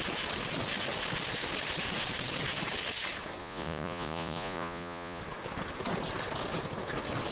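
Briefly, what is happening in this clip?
Bottling-line machinery running.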